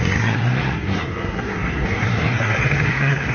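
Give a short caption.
Engines of racing quad bikes revving hard as a pack passes close by, the revs rising and falling over and over.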